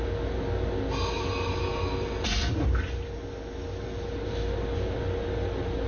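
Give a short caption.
Train toilet's flush cycle: water spraying into the stainless-steel bowl in a series of short, loud bursts over a steady hum.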